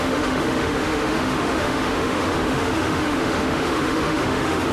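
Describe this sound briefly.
A waverunner's engine running loud and steady under way, at an even pitch that does not change.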